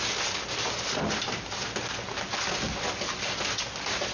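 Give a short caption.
Doberman puppies scrambling and playing in wood shavings, a constant rustling and scratching with small puppy vocal noises mixed in. A few sharper knocks stand out.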